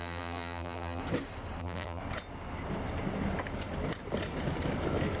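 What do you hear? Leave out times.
A streetcar running along the track: a steady rumble of steel wheels on rail, with many knocks and clicks over the rail joints.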